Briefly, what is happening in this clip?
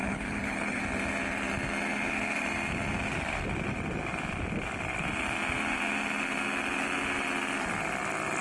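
The twin engines of a Hangar 9 B-25 Mitchell radio-controlled model running steadily as it taxis.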